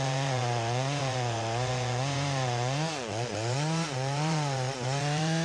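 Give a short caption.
Two-stroke gas chainsaw cutting into the trunk of a red oak. The engine is held on high throttle, its pitch wavering as the chain bogs and frees in the wood.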